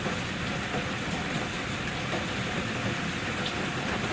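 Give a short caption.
Steady rain falling, an even hiss of rain on a surface with no separate drops or breaks standing out.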